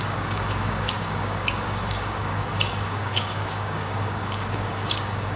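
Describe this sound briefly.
Eating noodles with chopsticks: scattered short clicks and clinks of chopsticks on a plate.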